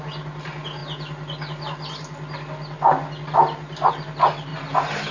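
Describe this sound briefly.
Short clucking animal calls.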